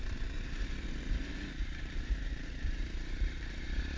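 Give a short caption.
150 cc Apollo dirt bike's engine under way, heard from the rider's camera.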